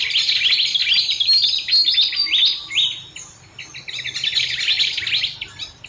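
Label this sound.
bird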